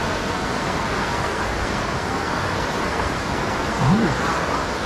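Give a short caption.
Small creek running over rocks: a steady rush of flowing water.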